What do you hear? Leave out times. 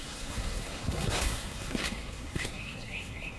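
Outdoor ambience: songbirds singing in repeated short phrases over a steady low background rumble.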